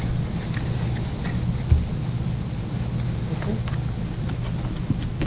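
Steady low hum and rumble of a meeting room's background noise, with a single low thump about one and a half seconds in.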